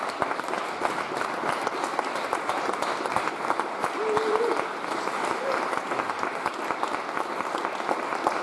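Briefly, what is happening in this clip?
Congregation applauding.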